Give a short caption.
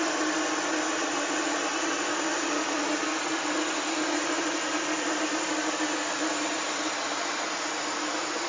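SEBO Dart commercial upright vacuum cleaner running steadily on a hard floor, a constant motor hum under the rush of suction, growing louder in a few swells.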